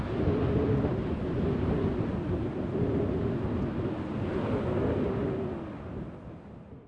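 Jet airliner engines rumbling during a pass on landing, with crosswind buffeting the microphone. The rumble fades about five and a half seconds in and cuts off abruptly near the end.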